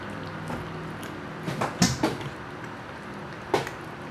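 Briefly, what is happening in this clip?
Cat eating raw chicken off an enamel plate: scattered wet chewing clicks and smacks.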